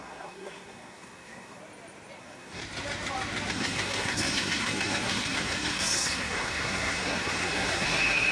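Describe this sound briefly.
Passenger train coaches running, heard from an open doorway.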